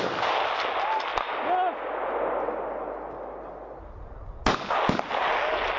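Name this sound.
rifle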